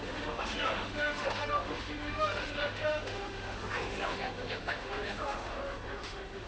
Saintes. Indoor market ambience
Indoor market. Short soundwalk around the stalls
Saintes, France, 13 July 2011, 10:24